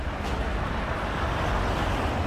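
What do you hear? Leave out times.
Steady road traffic: motor vehicles running past, a low engine rumble under a continuous wash of tyre and road noise.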